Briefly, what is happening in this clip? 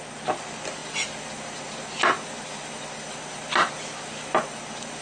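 Kitchen knife cutting a bamboo shoot on a wooden board: several sharp knocks at uneven intervals as the blade goes through and hits the wood.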